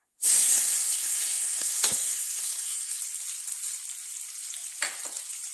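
Sliced onions dropped into hot oil with tempered mustard seeds in a kadai: a sudden loud sizzle about half a second in that settles into steady frying. Two short knocks, about 2 and 5 seconds in.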